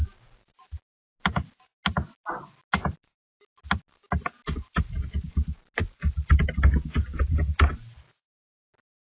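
Computer keyboard and mouse clicks: single scattered clicks at first, then a fast run of keystrokes from about four and a half seconds in to near the end.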